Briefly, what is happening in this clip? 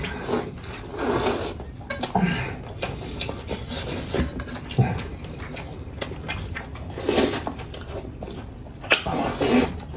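People slurping noodles and chewing noisily.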